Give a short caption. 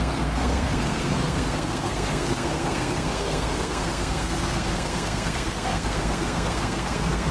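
Rain falling steadily on a wet street, an even loud hiss with a faint steady low hum beneath it.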